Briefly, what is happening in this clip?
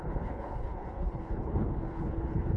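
Boeing 747-446 with GE CF6-80C2 turbofans running at low ground power, a steady jet drone with a faint held tone, with wind buffeting the microphone.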